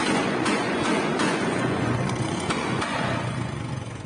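Motorcycle engine running with a string of sharp, firecracker-like bangs from the exhaust, several in the first second and a half and two more about three seconds in, over a steady low engine drone.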